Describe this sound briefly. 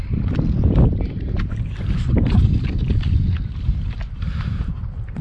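Water lapping and sloshing around a stand-up paddleboard on a lake.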